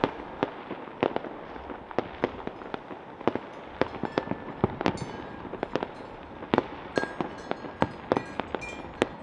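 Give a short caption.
Fireworks and firecrackers going off all over a city at once.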